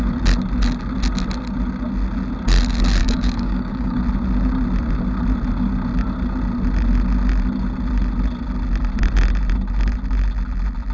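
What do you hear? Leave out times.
Bicycle being ridden: a steady low rumble with frequent sharp rattles and clicks throughout.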